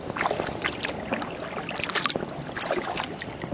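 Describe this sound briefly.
Kayak paddling: the paddle blades dipping and water splashing and trickling off them in an irregular run of small splashes.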